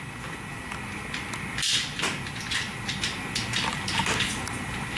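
Scattered light clicks and taps from a plastic lock keypad base and its USB cable being handled while the cable is threaded through. Two sharper clicks stand out, one about two seconds in and one near the end.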